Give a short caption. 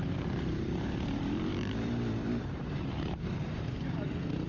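KTM motocross bike's engine running at race pace, heard from the rider's camera, its pitch rising and falling with the throttle.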